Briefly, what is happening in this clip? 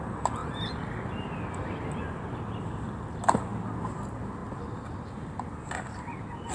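Kittens scuffling in a plastic crate: a few scattered light clicks and taps over a faint steady hiss.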